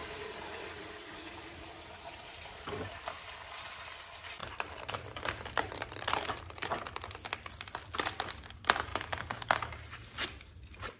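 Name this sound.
plastic sheet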